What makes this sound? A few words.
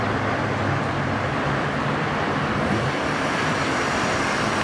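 car exhaust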